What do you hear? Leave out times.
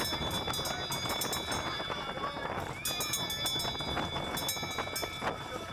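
Steel junior roller coaster train running along its track: a continuous loud rumble and rattle of wheels on the rails. Riders' voices are heard over it.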